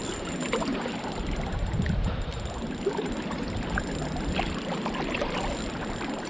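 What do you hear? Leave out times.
Shallow river water running and trickling.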